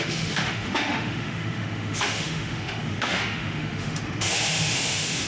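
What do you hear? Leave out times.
Automatic stretch film rewinder running with a steady motor hum, with several sharp knocks as a new paper core is dropped and set in place.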